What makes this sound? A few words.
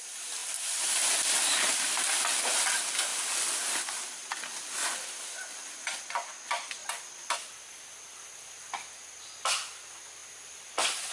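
machete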